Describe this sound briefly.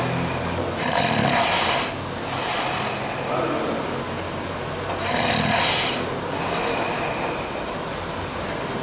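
A man snoring in his sleep.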